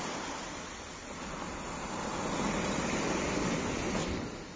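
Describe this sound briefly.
Small sea waves washing up a sand beach and drawing back, close to the microphone.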